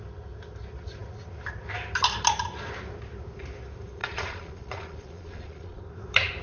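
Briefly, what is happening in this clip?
Scattered short scrapes and clicks of a primer dauber being worked around a PVC pipe and coupling and handled at its metal can, over a faint low hum.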